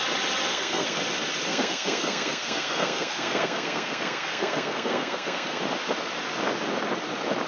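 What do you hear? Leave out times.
A slow convoy of tow trucks, a semi tractor and pickup trucks passing close by.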